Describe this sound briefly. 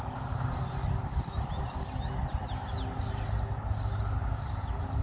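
Small songbirds chirping in many quick, short notes throughout, over a steady low rumble.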